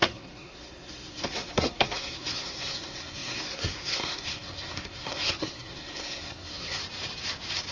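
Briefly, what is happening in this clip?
Small plastic and metal parts of a Technics SL-1900 tonearm assembly being handled during reassembly: scattered light clicks and taps.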